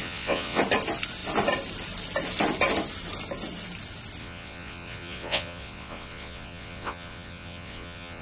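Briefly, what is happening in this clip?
Carrots, cashews and whole spices sizzling in hot ghee in a metal pot, with a steady hiss.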